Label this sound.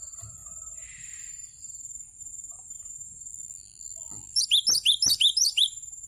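tit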